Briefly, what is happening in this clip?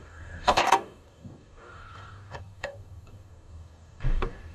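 Scattered metal clicks and clinks of an open-end wrench working a fuel-line fitting on a 7.3 IDI diesel engine.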